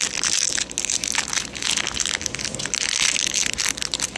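Close crinkling and rustling right at the phone's microphone, in irregular flurries of crackles.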